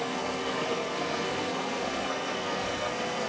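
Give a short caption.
UH-1H Huey helicopter heard from inside the cockpit: the turboshaft engine's steady whine over a constant wash of rotor and airframe noise, one tone sagging slightly in pitch as it goes. It is an autorotation descent.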